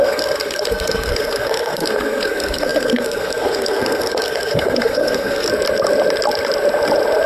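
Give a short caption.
Underwater sound picked up by a camera while snorkeling over a coral reef: a muffled, steady hum with many small crackling clicks scattered through it.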